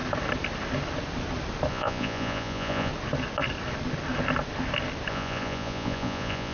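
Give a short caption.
Fishing reel being cranked in spurts, a fast ticking whir, as a hooked snapper is wound in. A few sharp clicks and knocks come against a low background hiss.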